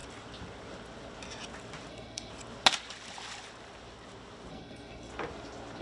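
Knocks from handling and cutting fish at a cleaning table: one sharp, loud knock about two and a half seconds in and a few softer knocks near the end, over a steady wash of background noise.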